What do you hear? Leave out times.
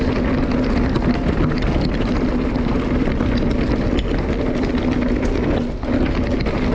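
Steady riding noise of a mountain bike on a trail, with wind on the microphone.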